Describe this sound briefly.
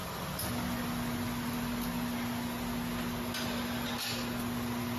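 Tyre-changer machine's motor humming steadily as it turns the scooter wheel while the tyre is levered off the rim.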